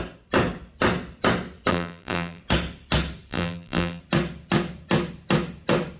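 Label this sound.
wood striking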